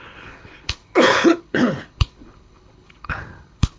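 A man coughing and clearing his throat, with three sharp snapping clicks spaced about a second and a half apart.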